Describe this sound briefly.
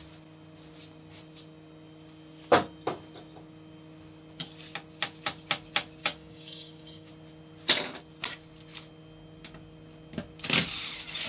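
Workshop handling sounds: clicks and knocks of tools being picked up and set down on a black steel table top, with a few short scrapes.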